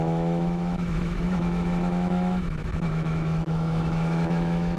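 2009 Yamaha R6's 600 cc inline-four engine running under way, its note climbing slowly as the bike accelerates, with a brief break in the note about two and a half seconds in. Wind noise on the helmet mic runs under it.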